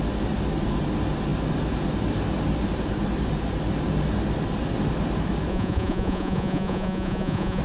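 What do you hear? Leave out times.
Finish Line sheet-metal sanding machine running steadily as a perforated metal panel feeds through it on its conveyor belt: an even, loud hum and hiss that does not change.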